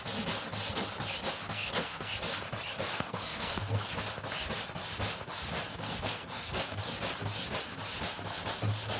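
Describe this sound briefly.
Abrasive scour pad scrubbed by hand over a brushed aluminum tailgate trim panel in rapid back-and-forth strokes, working the scratches out of the metal at the heavy-pad stage before fine polishing.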